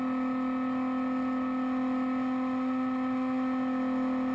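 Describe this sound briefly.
Bixler foam RC plane's electric motor and pusher propeller running at steady cruise throttle, a constant buzzing whine that holds one pitch throughout.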